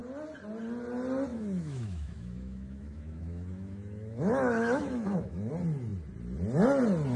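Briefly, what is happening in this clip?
Superbike engine revving hard.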